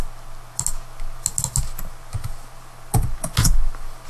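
Computer keyboard keys pressed in short separate strokes, a few at a time in small clusters. The loudest strokes come about three and a half seconds in.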